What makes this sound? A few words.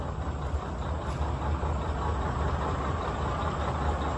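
truck engine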